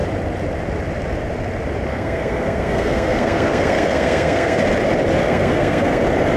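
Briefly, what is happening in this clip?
Sea surf washing over a low rock shelf.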